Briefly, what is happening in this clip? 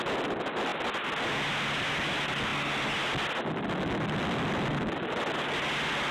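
Steady wind rushing over the microphone of a motorboat under way, with the boat's engine hum and water noise underneath.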